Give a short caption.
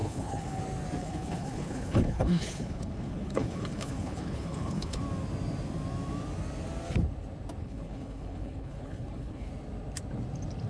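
Steady rumble and rain noise inside a car's cabin, with a windshield wiper motor whining as the blades sweep now and then, and a few light knocks.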